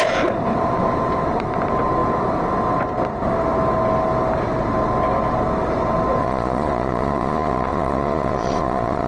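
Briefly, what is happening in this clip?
Electric commuter train standing at a station, heard from on board.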